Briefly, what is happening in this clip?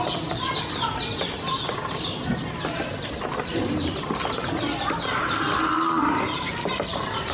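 A group of yellow ducklings peeping continuously, a rapid stream of short, high, falling peeps.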